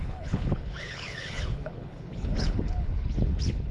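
Wind buffeting the microphone in a steady low rumble, with brief fragments of voices and a few sharp clicks.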